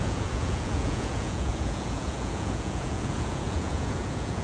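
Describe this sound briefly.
Waterfall and white-water river rapids rushing steadily, a dense even noise that is strongest at the low end.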